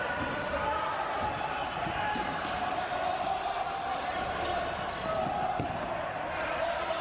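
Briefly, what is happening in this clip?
Dodgeballs bouncing and thudding on a hardwood gym floor, with players shouting and calling over one another during play. The impacts come irregularly and the sound echoes in the large gym.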